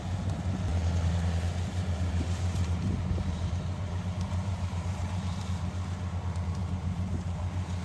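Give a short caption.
Kubota combine harvester's diesel engine running steadily under load while it cuts and threshes rice, with a strong low drone.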